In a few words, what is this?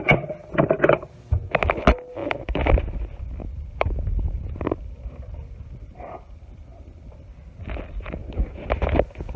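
cooking pot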